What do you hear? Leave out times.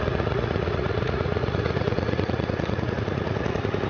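Yamaha Tracer motorcycle engine running steadily while riding, with wind noise on the handlebar-mounted camera's microphone.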